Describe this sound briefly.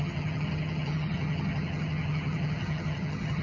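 Ford pickup truck's engine idling steadily close by, a low even rumble.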